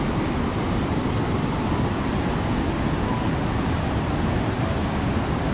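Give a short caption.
Steady rush of a waterfall cascading over rock ledges into a river: a loud, even noise that does not change.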